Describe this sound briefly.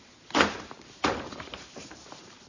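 Reusable shopping bags being handled and turned over with gloved hands: irregular fabric rustling and flapping with scattered light taps and thumps, and several louder bursts of rustling.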